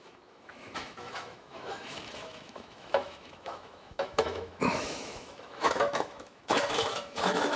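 Thin 1 mm steel sheet being bent by hand around a 4-inch steel pipe jig: the plate flexes and wobbles with a metallic rattle and knocks against the pipe and bench in a series of sharp clanks and clicks.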